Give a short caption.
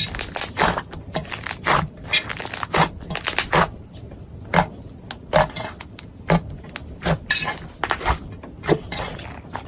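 Fingers poking, stretching and pressing soft white slime, giving irregular sticky clicks and pops, dense in clusters, as air pockets in the slime burst.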